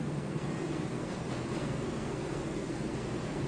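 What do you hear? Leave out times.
Rice mill machinery running: a steady drone with a constant low hum that does not change.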